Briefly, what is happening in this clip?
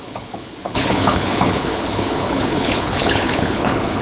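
A silicone spatula stirs a butter, garlic and flour roux in a nonstick saucepan, with faint scrapes and ticks.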